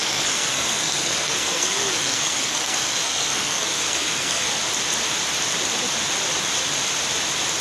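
Heavy rain falling steadily on plants and waterlogged ground: an even, unbroken hiss with faint scattered drop ticks.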